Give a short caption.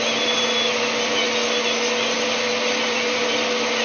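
Steady, unchanging whir of a small electric motor with a constant hum.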